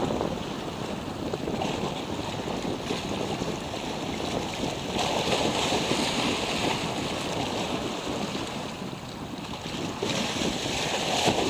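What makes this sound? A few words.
sea waves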